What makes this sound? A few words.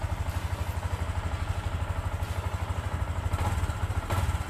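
motorcycle engine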